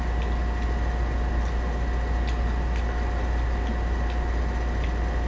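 Electric desk fan running with a steady hum and hiss, over a constant electrical tone, with a few faint clicks of chopsticks picking at food.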